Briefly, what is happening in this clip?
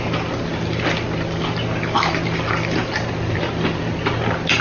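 Close-up chewing and crunching of deep-fried battered seafood.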